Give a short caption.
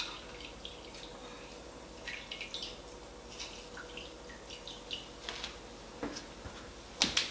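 Limes being squeezed by hand over a glass measuring jug, the juice dripping into it, with scattered small clicks and ticks.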